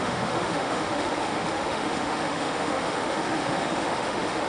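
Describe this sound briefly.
Several diesel freight locomotives running as they approach at low speed, giving a steady, even noise with no horn or bell.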